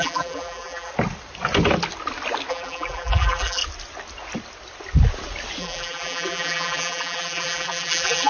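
Canoe paddling: a few knocks and splashes of a wooden paddle against the canoe's side and the water in the first five seconds, the loudest a sharp knock about two seconds in. This gives way to a faint, steady wash of moving water.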